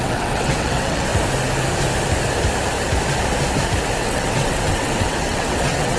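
Creek whitewater rushing and churning below a waterfall: a steady, even rush of water.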